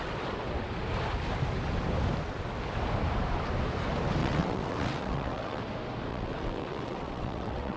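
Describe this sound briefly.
Water rushing and churning down a fiberglass raging-river water slide channel, heard up close at water level as a steady, loud wash of noise.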